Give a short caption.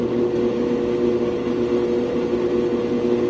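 Benchtop drill press running with a steady motor hum while a brad point bit bores holes through a pattern and plywood.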